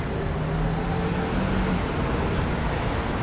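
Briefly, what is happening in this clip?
City street traffic: vehicles running past.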